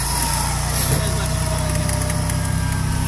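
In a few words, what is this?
car engine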